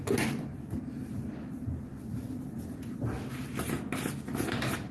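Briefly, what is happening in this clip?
Dry seasoning shaken from a spice shaker bottle over a raw fish in a metal pan.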